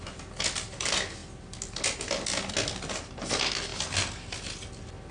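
A run of crisp tapping, clicking and rustling handling noises, irregular and about a dozen in all, with one sharp one near the end.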